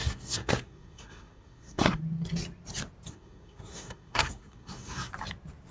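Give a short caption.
Tarot cards being shuffled and handled.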